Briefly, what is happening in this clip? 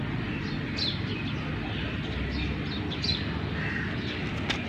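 Small birds chirping in short high calls scattered through, over a steady low rumble.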